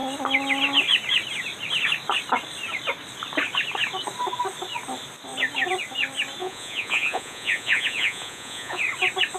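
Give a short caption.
Silkie chickens clucking and chattering close by: a steady run of many short, high calls in quick succession.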